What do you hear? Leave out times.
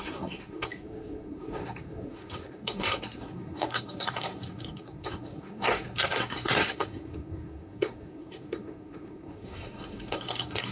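Typing on a computer keyboard.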